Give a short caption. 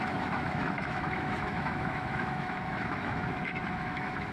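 Valtra tractor's engine working steadily under load as it pulls a Pöttinger four-furrow plough, growing louder as it approaches.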